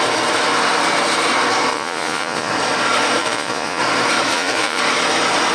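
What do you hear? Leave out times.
Wood lathe running with a steady motor hum while a hand-held turning tool cuts into the spinning wood blank.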